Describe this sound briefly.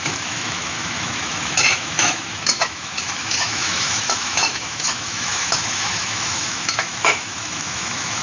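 Mushrooms and carrot sizzling as they are stir-fried in a hot oiled wok, with a spatula scraping and knocking against the wok in many sharp clinks.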